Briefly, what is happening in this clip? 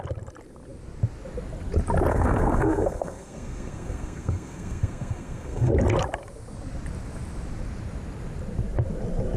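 River current rushing and gurgling around a waterproof camera housing held underwater in a fast-flowing river running high.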